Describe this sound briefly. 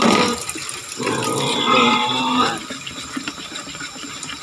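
Water running from a faucet and splashing into plastic containers as a chicken drinker is rinsed out and a jug is filled.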